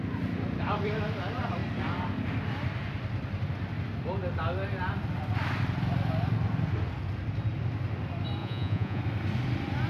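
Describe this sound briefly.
Yamaha motorcycle engine idling steadily close by.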